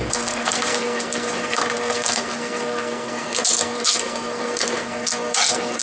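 Scattered sharp plastic clicks and light rattles from zip ties being threaded and pulled tight to fasten a plastic power strip to a perforated plastic chair seat, the loudest clicks about three and a half seconds in and near the end. A faint steady hum runs underneath.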